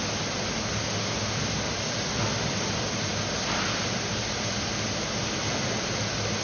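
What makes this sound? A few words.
cleaver chopping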